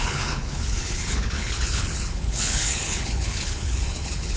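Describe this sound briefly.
Intermodal freight cars rolling slowly past.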